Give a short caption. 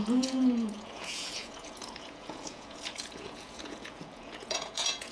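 Metal spoon and fork clinking and scraping against ceramic plates, in irregular, scattered clicks.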